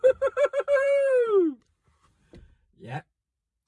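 A man's high falsetto vocalizing with no words: a quick run of short notes on one pitch, then one long note that falls away, followed by two short faint sounds from his voice near the end.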